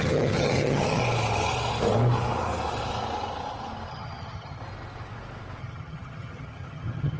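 Scania V8 truck engine with an open straight-pipe exhaust, running loud as it passes close by, with a brief rev about one and a half seconds in. It then fades steadily as the truck pulls away.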